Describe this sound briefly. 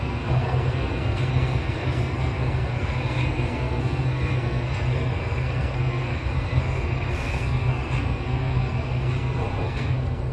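Budapest M4 metro train (Alstom Metropolis) running through a tunnel, heard from inside the front car: a steady, loud rumble of wheels on rail and running gear.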